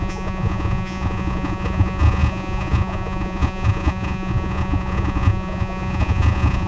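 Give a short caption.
Steady engine drone of a drilling rig's power unit and air compressor running together.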